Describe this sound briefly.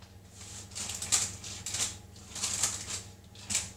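Kitchen handling noises.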